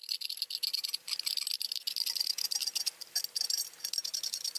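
P-38 military can opener punching and levering its way around the rim of an old steel C-ration can: a fast, uneven run of sharp metal clicks and scrapes. It starts with a loud click shortly after the beginning and keeps on as the lid is cut.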